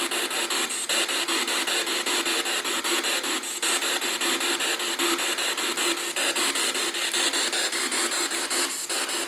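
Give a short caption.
P-SB7 Spirit Box sweeping the FM band: a steady hiss of radio static chopped into rapid, regular clicks as the receiver jumps from frequency to frequency, with no clear voices.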